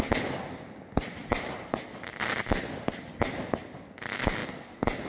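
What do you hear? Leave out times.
Aerial fireworks going off.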